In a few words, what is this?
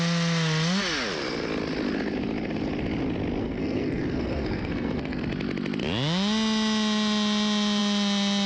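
chainsaw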